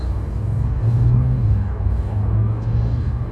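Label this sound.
bee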